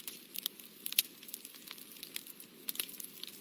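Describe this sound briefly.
Fine brush tip dabbing and scratching on watercolour paper.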